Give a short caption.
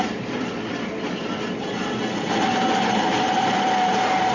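Metal lathe running while a boring bar cuts the bore of a gear, with a steady high-pitched ring from the cut.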